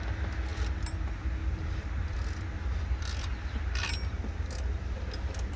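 A ratchet wrench tightening a bolt: scattered short metallic clicks and tool handling over a low steady rumble.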